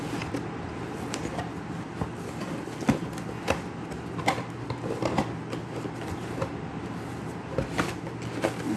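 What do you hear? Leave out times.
Packaging being handled and opened: irregular clicks, taps and rustles.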